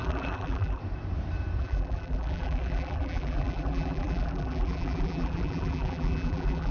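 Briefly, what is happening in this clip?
Freight train passing close by: the steady rumble of diesel locomotives and wheels running on the rails, loud and unbroken.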